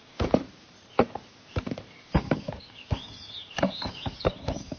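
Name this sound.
knocking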